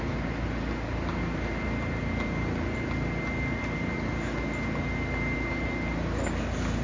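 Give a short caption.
Heavy truck engine idling, a steady low hum.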